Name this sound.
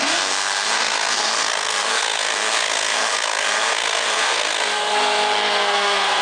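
car engine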